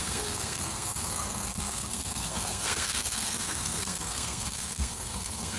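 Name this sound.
griddle frying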